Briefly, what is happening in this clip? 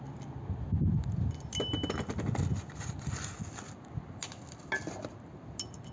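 Scattered metallic clinks and taps, one with a brief ring, with a few dull knocks between them: tools and metal parts being handled during disassembly of an old Land Rover.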